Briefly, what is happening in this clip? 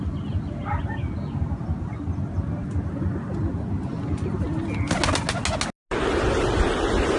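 Pigeon's wings clapping as it takes off.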